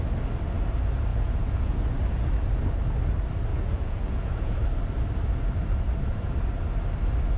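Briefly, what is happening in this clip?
Wind buffeting the microphone of a 3000-watt DIY e-bike at a steady high speed, with a steady high whine from the bike's electric motor running under it.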